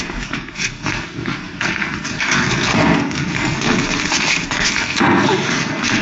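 Hurried running footsteps and repeated thumps and knocks as people rush through a courtroom, with the loudest moment a little past four and a half seconds in.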